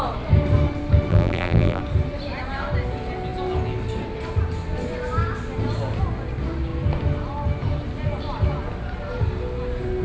旗津區旗下里, Kaoshiung - in front of the temple plaza
Sitting in front of the temple plaza, Very hot weather, Traffic Sound
Kaohsiung City, Taiwan, 14 May 2014